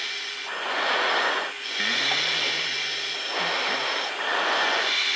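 Hiss of an open radio channel, rising and falling in surges about a second long, with a faint low wavering tone a little after one and a half seconds in.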